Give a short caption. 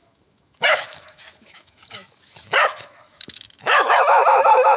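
Spaniel barking.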